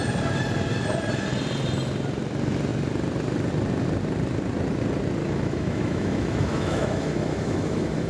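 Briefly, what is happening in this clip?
Motorcycle riding along a busy city road: the steady drone of its engine mixed with road and wind noise and surrounding traffic.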